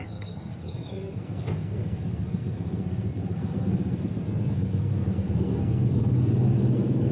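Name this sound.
vehicle engine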